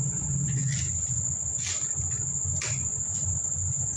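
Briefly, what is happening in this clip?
A cricket chirring in one continuous, unchanging high-pitched tone, with a few light clicks scattered through.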